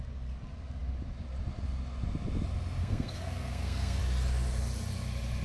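Police escort motorcycles approaching along the street, their engines growing louder over the second half over a steady low rumble.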